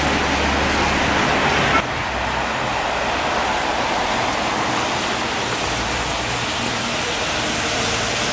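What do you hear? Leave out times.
Steady rushing noise of a running vehicle, with a low engine rumble underneath.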